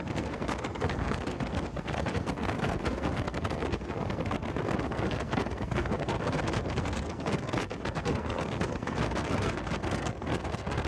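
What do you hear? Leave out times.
Steady rush of wind on the microphone over the running noise of the Humsafar Express passenger train on the move, heard from on board.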